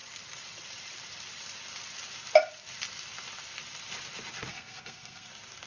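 Tomatoes with softened onion and garlic sizzling steadily in a frying pan on the hob, with a single sharp knock about two and a half seconds in.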